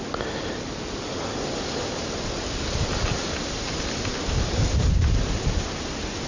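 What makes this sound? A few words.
outdoor ambience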